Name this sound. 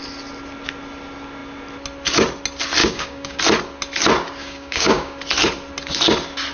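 faucet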